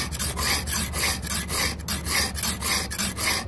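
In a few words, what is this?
metal file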